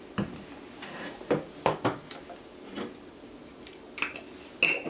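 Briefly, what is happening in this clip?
Camera gear being handled: a lens twisted off a Nikon Z6 mirrorless body and the pieces put down, giving scattered clicks, light knocks and a few short metallic clinks.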